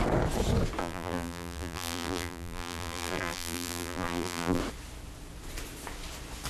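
Clear plastic tote bag crinkling and a terry beach towel rustling as the rolled towel is handled and pushed into the bag, with a short sharp tap about halfway through; the handling quietens over the last couple of seconds.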